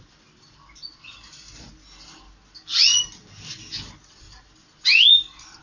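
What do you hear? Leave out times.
Canaries giving short, quick rising chirps.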